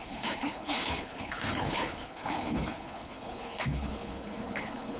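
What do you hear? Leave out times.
Irregular clinks and knocks of stainless-steel dog bowls being handled and set down on a wooden floor.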